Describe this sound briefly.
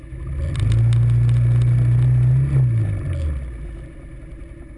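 ATV engine idling, revving briefly and dropping back to idle.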